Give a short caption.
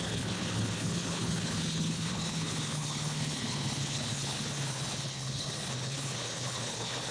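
Massey Ferguson 1155 farm-class pulling tractor, a Perkins V8 diesel, running flat out under full load while dragging the weight sled.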